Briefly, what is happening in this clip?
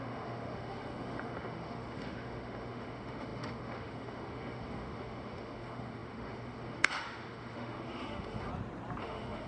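Ballpark ambience with steady background chatter, broken by two sharp cracks.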